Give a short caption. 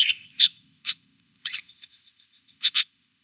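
Sooty-headed bulbul singing.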